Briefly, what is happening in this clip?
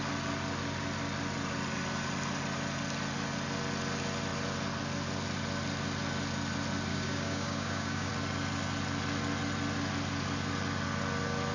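The engine of a Stella X-Rot remote-controlled tracked slope mower running steadily at an even speed, with no change in pitch or level.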